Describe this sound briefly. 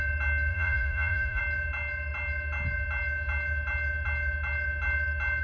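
A grade-crossing warning bell rings rapidly and steadily while the approaching lead Union Pacific GE freight locomotive sounds its horn for the crossing.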